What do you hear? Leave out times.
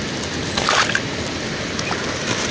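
A wet cloth bag is lifted from shallow water and handled close to the microphone: rustling and splashing.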